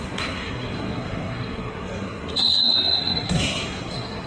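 Volleyball bounced on a gym floor, a few sharp knocks early, then a referee's whistle blown for about a second near the middle, followed by a thump of the ball about a second later, all in a reverberant gymnasium.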